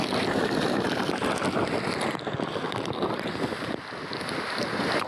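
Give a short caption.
Rushing water and wind buffeting the microphone as a rider slides fast, feet first, down a steep kamikaze water slide.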